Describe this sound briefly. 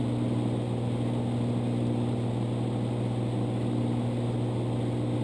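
Cirrus SR22's six-cylinder piston engine and propeller at cruise power of about 2,400 rpm, heard inside the cabin as a loud, unbroken low drone.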